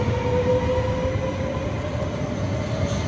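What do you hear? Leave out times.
Double-deck electric passenger train pulling out: its traction motors give several whines that rise steadily in pitch as it gathers speed, over the rumble of wheels on the rails.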